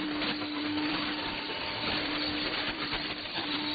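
Weak shortwave AM signal on 6100 kHz through an SDR receiver, mostly heavy static hiss with a steady low tone that drops out twice, and no clear programme audio.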